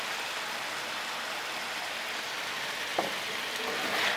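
Teriyaki chicken and broccoli sizzling steadily on a hot flat-top griddle, with one light tick a little after two and a half seconds in.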